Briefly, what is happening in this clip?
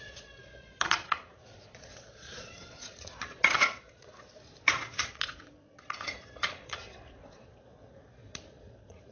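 Hard jaggery brittle (gud papdi) snapping apart and its pieces clattering onto a steel plate, an irregular string of sharp clicks and knocks.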